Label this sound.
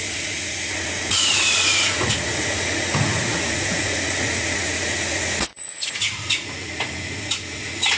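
blow molding machine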